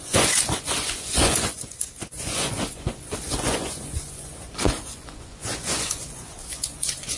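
Footsteps crunching through snow, roughly one a second, with a single sharp snap about four and a half seconds in.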